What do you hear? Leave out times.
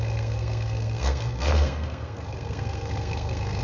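Corvette's 6.2-litre V8 idling steadily through a loud exhaust, echoing in a concrete parking garage.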